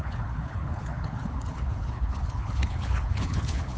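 Hoofbeats of a Morgan horse moving around a dirt arena, heard as irregular soft thuds and sharper ticks that become more frequent in the second half, over a steady low rumble on the microphone.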